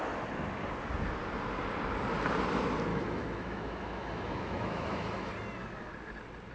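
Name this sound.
cat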